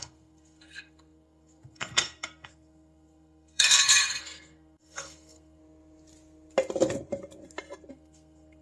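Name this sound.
knife on plate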